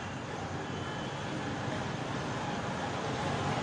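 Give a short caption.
Steady street traffic noise that grows slowly louder.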